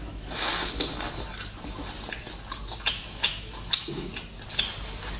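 Close-miked eating of boiled shrimp: a noisy bite and chew starting about half a second in, then a run of sharp, wet mouth clicks and smacks as the shrimp meat is chewed.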